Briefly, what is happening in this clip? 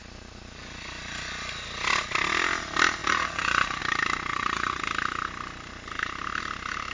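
Off-road motorcycle engines running on a dirt trail.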